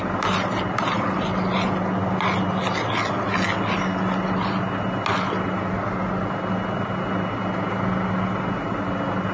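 Steady low hum of room tone with a few sharp clicks, the loudest about five seconds in.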